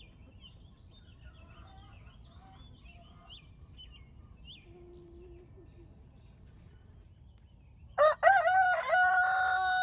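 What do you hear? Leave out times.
Backyard chickens clucking and chirping softly.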